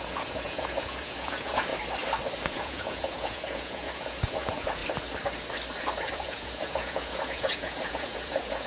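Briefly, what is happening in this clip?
Steady bubbling and trickling of running water in a shrimp aquarium, full of tiny pops, with a low steady hum underneath.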